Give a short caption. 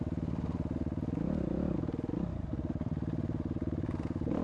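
Enduro motorcycle engine heard close up from the riding bike, revving and pulling hard over rough forest track.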